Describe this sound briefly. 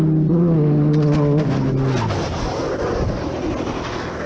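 A sportbike engine running at high revs.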